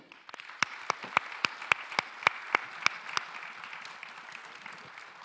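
Audience applause that starts suddenly, with one nearby pair of hands clapping loudly and evenly, about three to four times a second, over the first half. The applause then fades away toward the end.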